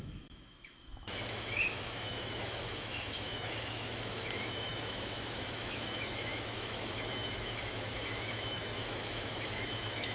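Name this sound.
insects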